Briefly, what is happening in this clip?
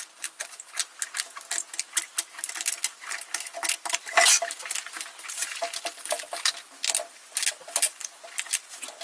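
Close-up scratching, rustling and clicking of old upholstery fabric being pulled and prised off a chair seat.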